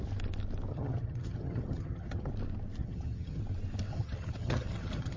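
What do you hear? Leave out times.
Wind buffeting the microphone over the rattle and clatter of a full-suspension enduro mountain bike running down a trail, with frequent sharp knocks and clicks from the tyres and chain.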